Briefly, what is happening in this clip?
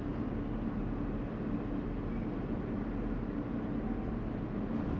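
Ride noise inside an R160A subway car running between stations: a steady rumble of wheels on the rails with a low, even hum, without change in speed or pitch.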